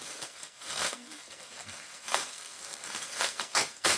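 Plastic mailer bag crinkling and rustling as it is handled and opened, with sharp crackles about two seconds in and three loud ones near the end.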